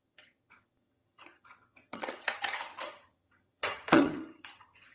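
The shell of a large cooked lobster cracking and crunching as it is twisted and torn apart by hand. Small crackles come first, then two loud bouts of crunching about two and four seconds in, then lighter crackles.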